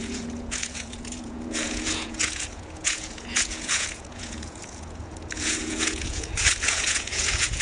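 Footsteps crunching on the ground underfoot while walking, roughly one crunch every half second, uneven in pace.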